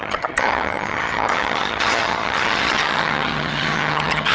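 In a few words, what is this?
sound sculpture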